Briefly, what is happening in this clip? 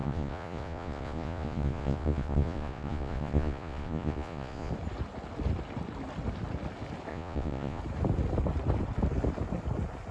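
Continuous rushing and spraying of a hot-spring geyser erupting, with wind buffeting the microphone in irregular gusts.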